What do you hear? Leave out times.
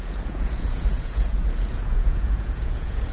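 Fishing reel being wound in to retrieve a lure: a high whirr with a fast run of fine clicks, heard over wind rumbling on the microphone.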